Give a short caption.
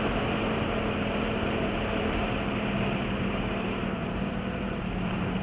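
Yamaha MT-07's parallel-twin engine through an aftermarket Jeskap GP Carbon exhaust, pulling under load in fourth gear up a mountain road, with wind rush.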